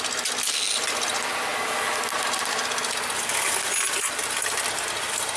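Scania R500's V8 diesel engine idling steadily, heard from inside the cab. A few sharp clicks and short hissy bursts come about half a second in and again around four seconds in.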